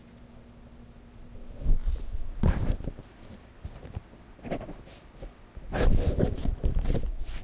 Pen Paper
scribbling on paper with a fountain pen, then flipping a few pages
fountain, ink, paper, pen, scribble, sign, signature, write, writing